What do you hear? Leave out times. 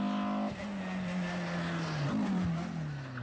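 Renault Clio RS Cup's four-cylinder engine revving hard and dropping back again and again as the car accelerates and brakes between slalom cones.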